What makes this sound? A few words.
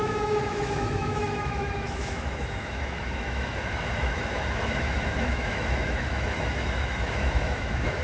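freight train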